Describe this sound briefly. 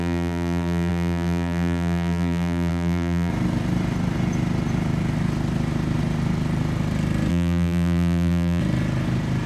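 Simplicity Coronet rear-engine riding mower running steadily as it mows, its level falling and rising again as the mower moves around the lawn.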